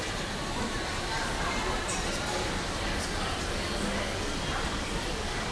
Customers and employees of department store De Bijenkorf.
Recorded as part of The Hague Sound City for State-X/Newforms 2010.
The Hague, The Netherlands